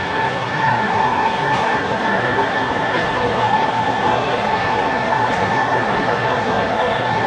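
Acer Dynamic 29 x 60 engine lathe running with its spindle at the lowest speed, 25 RPM, driven by its 15 HP main motor: a steady hum with an even, high gear whine.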